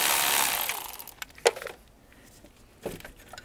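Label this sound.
electric ratchet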